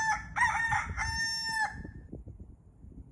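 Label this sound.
rooster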